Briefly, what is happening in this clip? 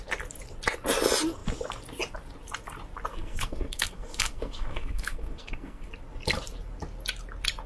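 Close-miked biting and chewing of a braised pork knuckle: the soft skin and meat are pulled off with the teeth and chewed, in an uneven series of bites and mouth sounds.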